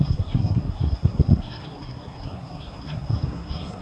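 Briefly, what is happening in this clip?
An insect chirping steadily.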